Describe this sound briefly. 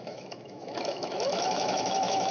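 Electric sewing machine stitching a seam.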